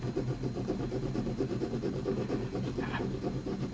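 Gel pen scratching across paper in quick back-and-forth strokes while colouring in.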